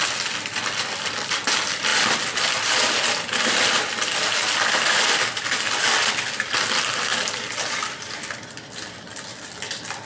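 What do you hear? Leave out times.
Paper wrapping crinkling and rustling as hands unwrap small cakes, in irregular bursts with a couple of quieter pauses.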